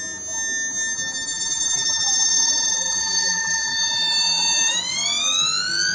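VVVF inverter and traction motor whine of a Tokyu 9000 series electric train accelerating. A steady whine made of several tones holds for about five seconds, then climbs smoothly in pitch for under two seconds and levels off higher.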